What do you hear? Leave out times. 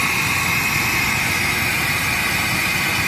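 Pro-Cut on-car brake lathe machining a truck's brake rotor: the cutting tips scrape the spinning rotor with a steady high-pitched squeal over the lathe motor's hum.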